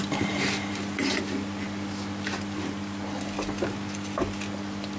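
A few light clicks and taps from a circuit board being handled and shifted on the bench. The sharpest come right at the start and about a second in, over a faint steady hum.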